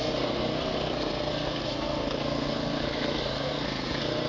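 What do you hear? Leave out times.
Engine of a homemade two-wheel-drive 'Leshy' off-road motorcycle running steadily under load as it pulls through a waterlogged, muddy rut.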